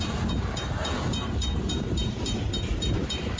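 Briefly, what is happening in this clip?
Freight train of covered hopper cars rolling past a grade crossing, a steady heavy rumble with occasional sharp clanks of wheels over the rail joints.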